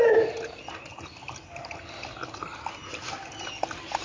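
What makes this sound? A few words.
dog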